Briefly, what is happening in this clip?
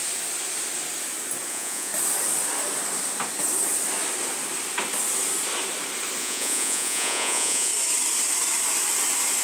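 Carpet-cleaning extraction wand running over carpet: a steady rush of suction and spray.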